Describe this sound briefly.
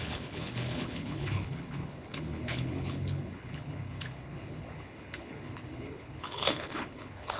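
A person chewing a mouthful of fried rice vermicelli close to the microphone, with crunches and wet mouth clicks scattered through.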